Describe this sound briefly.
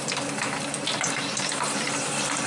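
Hot dogs frying in hot peanut oil in a pan.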